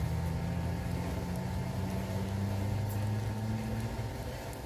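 A steady low engine hum, its pitch rising slowly, that drops away about four seconds in.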